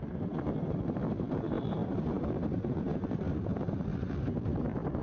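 Loud, steady wind buffeting a phone's microphone on a moving motorcycle, mixed with the bike's engine and road noise. It swells slightly in the first half second, then holds steady.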